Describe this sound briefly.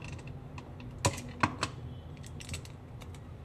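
Clear sticky tape being handled at a plastic desk dispenser: a sharp click.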